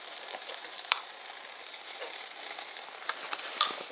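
Chicken breasts and ciabatta sizzling steadily in a hot ridged grill pan, with a light click about a second in and a sharper clack of utensils against the pan near the end.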